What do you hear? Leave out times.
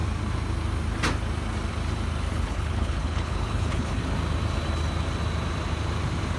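Loaded grain hopper wagons of a freight train rolling past, with wheel clacks and knocks over the rails and a steady low drone.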